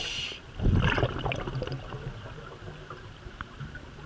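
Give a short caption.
Scuba diver breathing through a regulator underwater.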